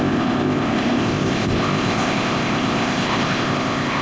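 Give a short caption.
Demolition excavators running steadily with diesel engines and hydraulics, with the crunch and clatter of concrete rubble being crushed and broken.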